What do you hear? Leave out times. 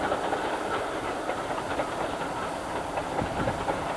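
Train running out of sight, its wheels clicking over the rail joints as a steady rolling rumble.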